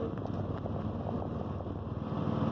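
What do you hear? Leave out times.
Toro riding lawn mower's 22-horsepower Kohler V-twin engine running steadily as the mower drives along.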